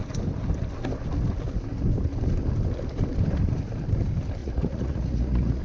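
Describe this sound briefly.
Wind buffeting a GoPro action camera's microphone over the steady rumble of single-speed hardtail mountain-bike tyres rolling on dirt singletrack.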